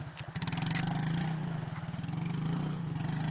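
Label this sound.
ATV engine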